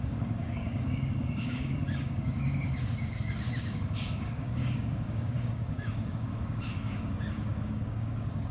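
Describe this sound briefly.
Birds chirping.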